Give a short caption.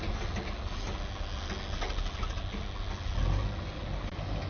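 Diesel engines of a Swaraj 744 FE three-cylinder tractor and a JCB backhoe loader running steadily at low revs.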